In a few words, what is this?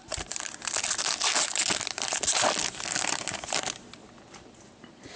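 card pack wrapper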